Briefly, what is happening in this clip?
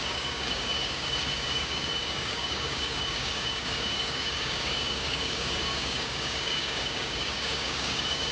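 Gas turbines of a TriCat 45M high-speed catamaran ferry running at low power while manoeuvring: a steady rushing noise under a high, steady turbine whine.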